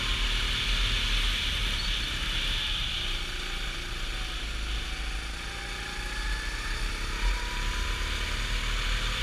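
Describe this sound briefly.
Go-kart engine running at speed, its pitch rising and falling as the kart brakes and accelerates through the corners, under a heavy rumble of wind on the onboard camera's microphone.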